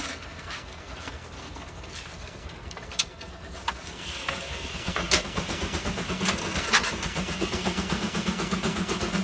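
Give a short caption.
Steam traction engine driving a belt-powered sawmill.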